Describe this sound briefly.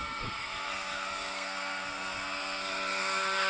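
Battery-powered onion-cutting machine's small electric motor running with a steady hum.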